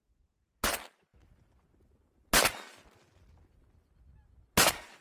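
Three shotgun shots from an MP-155 semi-automatic shotgun, about two seconds apart, each a sharp crack with a short fading tail.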